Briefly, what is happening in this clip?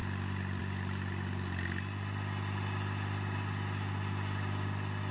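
Isuzu three-cylinder diesel engine of an Almand TLB-35D backhoe running steadily, with a few brief dips in its note.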